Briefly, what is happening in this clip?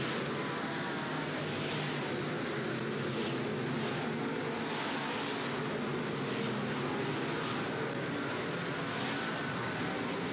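A field of dirt-track stock cars racing, many engines running hard together in a steady, loud, dense drone.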